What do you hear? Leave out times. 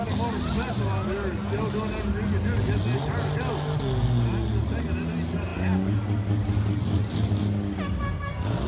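Engines of small four-cylinder and V6 demolition-derby cars revving and running hard, their pitch rising and falling again and again as the cars drive and ram each other.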